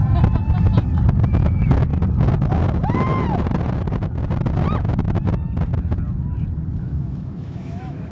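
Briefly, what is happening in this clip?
Distant roar of an Atlas V rocket's RD-180 first-stage engine arriving after liftoff: a loud low rumble with sharp crackling.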